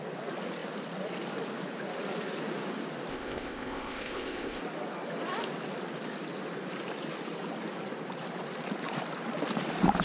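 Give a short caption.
Water lapping and the noise of an indoor pool hall, heard through a camera held at the water surface.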